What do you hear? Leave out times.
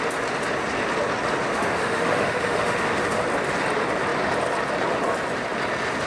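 A plastic shopping cart riding a cart escalator (Vermaport), heard from inside its basket: a loud, continuous rattling clatter with many small clicks as the cart and its wheels shake on the moving conveyor.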